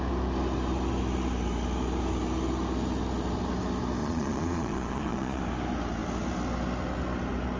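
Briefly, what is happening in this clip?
JCB backhoe loader's diesel engine running under load as the machine pushes soil with its front bucket, its pitch rising and falling with the throttle.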